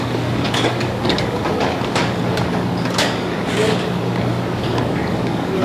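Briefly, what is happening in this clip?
Boots tramping on steel grating and gear clinking, as scattered clicks and knocks over a steady low mechanical hum.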